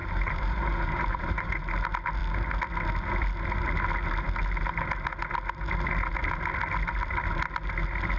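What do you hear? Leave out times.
Side-by-side UTV engine running at trail speed, with constant rattles and knocks from the vehicle's body jolting over rough, rocky ground.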